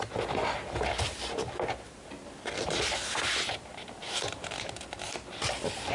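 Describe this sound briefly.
Magazine pages being handled and turned: paper rustling and swishing in several separate bursts, with small taps and clicks in between.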